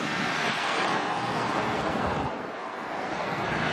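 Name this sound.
tractor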